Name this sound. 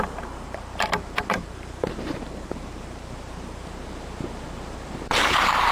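rifle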